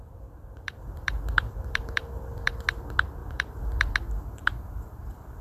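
Typing on a smartphone's touchscreen keyboard: a run of about fifteen short key clicks at an uneven pace, starting about a second in and stopping near the five-second mark.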